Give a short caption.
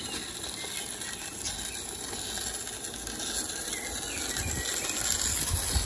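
Small live-steam garden-railway locomotive running with a goods train, with soft pattering from its exhaust and wheels on the track.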